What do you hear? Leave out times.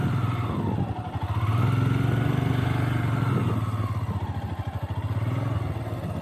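Motorcycle engine running as the bike rides slowly.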